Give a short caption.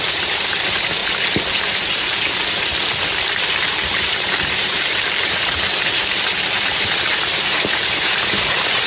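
Cornmeal-breaded fish fillets deep-frying in hot oil in a cast iron skillet: a steady, dense sizzle with small pops and crackles scattered through it.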